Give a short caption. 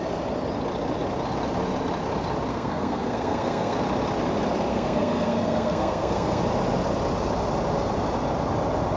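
Heavy diesel trucks, Mack prime movers among them, driving slowly past one after another.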